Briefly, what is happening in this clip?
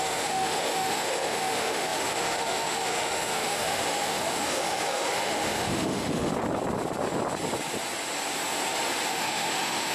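A PVC foam board extrusion line running.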